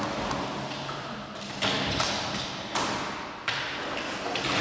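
Hollow knocks and scraping of a plastic barrel on a concrete floor as a young giant panda shoves it along with its head inside. There are several sudden knocks about a second apart, each trailing off.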